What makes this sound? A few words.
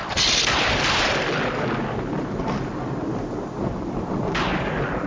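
thunder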